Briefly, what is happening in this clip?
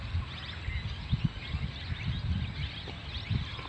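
Outdoor ambience of many small birds chirping, with irregular low rumbles underneath.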